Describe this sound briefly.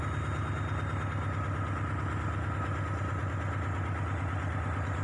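A harbour launch's engine running steadily underway, a low drone with a rapid, even pulse, heard from on board.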